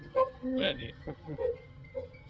rudolstadt, theatre square, water orchestra - rudolstadt, theatre square, water orchestra 02
Another recording of the water orchestra. Here a violin player of the rudolstadt orchestra trying to intonate the tune of Freude schöner Götterfunken on a water pump organ.
soundmap d - topographic field recordings and social ambiences
6 October 2011, 16:21